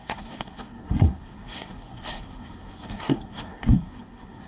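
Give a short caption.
Trading cards being handled and set down on a table by gloved hands: about eight sharp taps at uneven intervals, with soft rustling of card stock and wrapper in between.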